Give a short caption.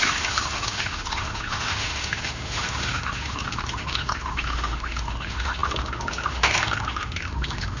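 Water splashing and sloshing in a stainless steel sink as bunches of leafy greens are swished and rubbed by hand, with drips and trickles.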